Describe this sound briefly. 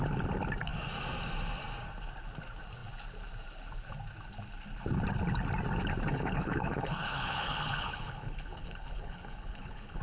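Underwater sound of a scuba diver breathing through a regulator.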